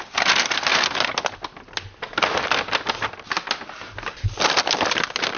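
Brown paper grocery bags rustling and crinkling as they are handled and carried, with a dull thump a little over four seconds in.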